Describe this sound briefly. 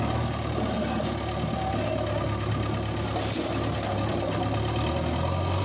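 JCB 3DX backhoe loader's diesel engine running under working load.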